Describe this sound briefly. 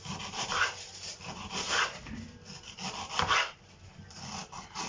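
Kitchen knife slicing an onion on a wooden cutting board.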